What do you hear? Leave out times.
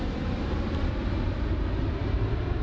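Engines of a four-engine jet airliner flying away.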